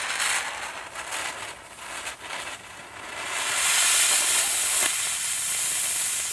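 A homemade solid-fuel rocket motor, fitted with its smallest nozzle, fires on a static test stand. It starts with a loud whoosh at ignition, then hisses roughly as it spits a jet of sparks and smoke, with a few crackles. The hiss grows harsher about three and a half seconds in. The builder judges this motor faulty.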